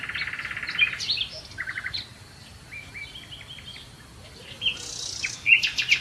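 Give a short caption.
A songbird singing: phrases of whistled chirps and fast trills, separated by short pauses.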